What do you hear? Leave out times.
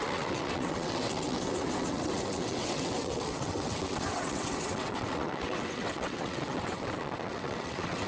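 Express train running at speed, heard from inside a coach at an open door or window: a steady rumble and clatter of the wheels on the rails.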